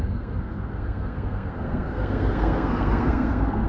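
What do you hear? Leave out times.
Motor vehicle passing nearby.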